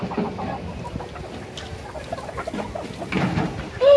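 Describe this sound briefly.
Bantam chickens clucking softly.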